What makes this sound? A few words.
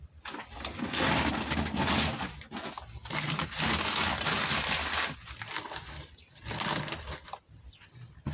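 crumpling kindling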